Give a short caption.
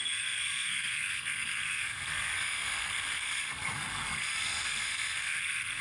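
Loud, steady rush of freefall wind buffeting a helmet camera's microphone during a wingsuit flight.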